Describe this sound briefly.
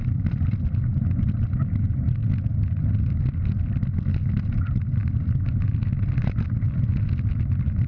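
Steady low rumble of wind buffeting and tyres rolling on a gravel dirt track, heard through a bike-mounted action camera while riding, with frequent small clicks and rattles.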